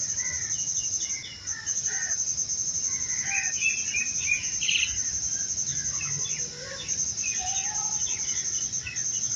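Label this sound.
birds and insects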